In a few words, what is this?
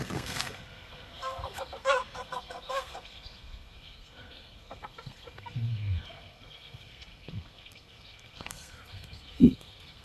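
rooster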